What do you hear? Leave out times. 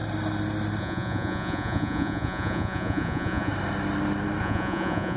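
Husqvarna P-ZT60 zero-turn riding mower running steadily while mowing grass, a continuous engine hum.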